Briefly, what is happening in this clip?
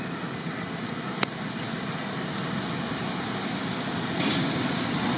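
Steady outdoor background noise with a rumble, like passing traffic.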